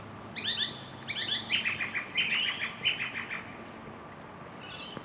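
A bird calling: a loud run of rapid chirping notes over about three seconds, then a brief fainter call near the end, over a steady low street hum.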